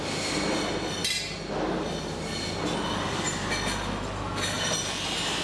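Metal motorcycle handlebars clinking and plastic bags rustling as the handlebars are bagged, over a steady machinery hum.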